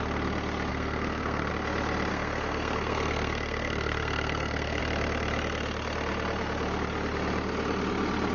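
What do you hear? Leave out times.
Turbocharged diesel engine of a Bobcat S160 skid-steer loader idling steadily, heard up close in the open engine bay.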